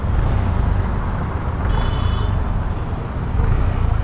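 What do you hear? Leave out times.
Yamaha Aerox 155 scooter's 155 cc single-cylinder engine running at a standstill and being revved, heard close at the exhaust.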